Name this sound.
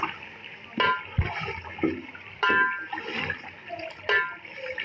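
frying meat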